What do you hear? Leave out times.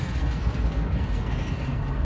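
Steady low rumble of road traffic, with a fainter hiss over it.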